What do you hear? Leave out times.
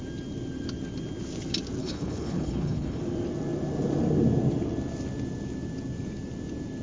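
A pickup truck passing close by on the highway.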